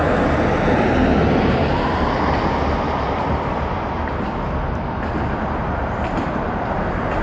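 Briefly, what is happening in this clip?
Road traffic heard from a moving electric bike.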